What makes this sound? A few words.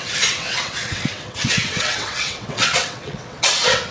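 scraping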